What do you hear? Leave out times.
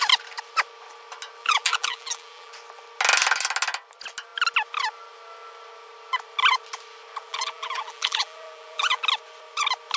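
The rear spring plate of a VW Karmann Ghia squeaking in its rubber torsion-bar bushing as it is pushed and worked by hand: a long, irregular run of short, high squeaks.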